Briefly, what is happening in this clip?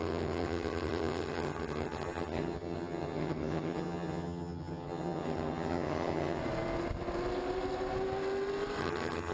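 Super truck's race engine heard from inside the cockpit at racing speed on a short oval.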